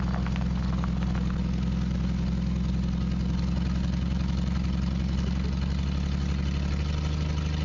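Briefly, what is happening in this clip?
Jeep engine running steadily while towing at low speed: a loud, low, even drone.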